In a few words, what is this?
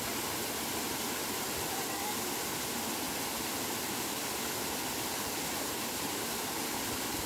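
waterfall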